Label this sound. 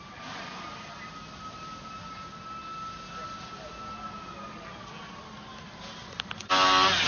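engine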